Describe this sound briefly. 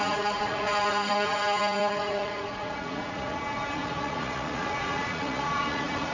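Semi-truck air horns sounding long blasts of several notes together.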